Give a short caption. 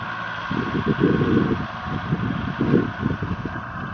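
Farm tractor engine running steadily as it pulls a loaded trailer, with irregular gusts of wind buffeting the microphone.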